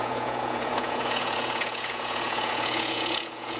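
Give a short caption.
Drill press running, its bit boring holes through a wooden board with a steady grinding, chip-cutting sound over the motor's hum.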